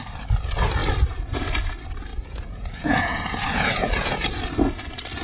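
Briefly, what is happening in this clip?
Thin black plastic bag crinkling and rustling as it is pulled open and unwrapped by hand.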